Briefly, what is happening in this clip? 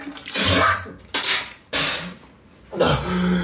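A man retching and vomiting into a metal bucket: several harsh heaves in separate bursts.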